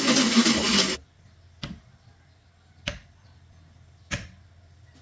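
Band saw running, its steady machine noise stopping abruptly about a second in. Then three sharp wooden knocks about a second and a quarter apart, as small wooden joint pieces are set down one by one on a wooden board.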